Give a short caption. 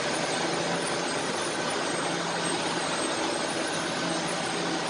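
Factory machinery running steadily, broken by two sudden edits.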